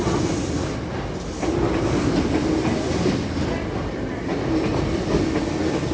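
Electric train noise at a station platform: a steady low rumble that swells and dips every couple of seconds.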